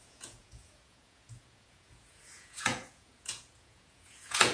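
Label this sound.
playing cards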